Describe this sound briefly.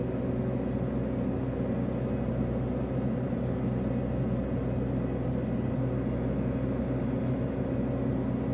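Kobelco SK200 hydraulic excavator's diesel engine running steadily, an even hum that holds one pitch.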